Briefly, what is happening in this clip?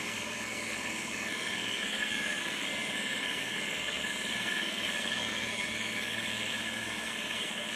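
Diesel engine of heavy road-building machinery running steadily: an even low hum with a steady high whine over it.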